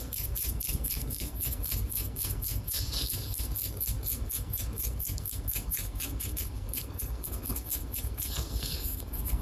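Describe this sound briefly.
Fingernails scratching a dandruff-flaked scalp through thick hair.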